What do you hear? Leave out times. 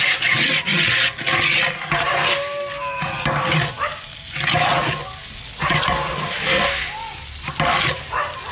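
Long metal spatula stirring and scraping raw biryani rice around a large aluminium pot, in repeated strokes with a faint metallic ring, as the rice fries in oil with a light sizzle.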